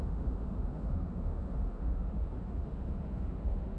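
Submarine running submerged: a steady, deep rumble with no distinct events.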